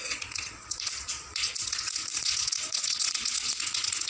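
Small seeds frying in hot oil in a nonstick kadai, sizzling and crackling, the crackle growing busier and louder about one and a half seconds in.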